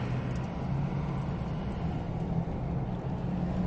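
Pickup truck driving, heard from inside the cab: a steady low engine and road drone with rushing wind noise over it.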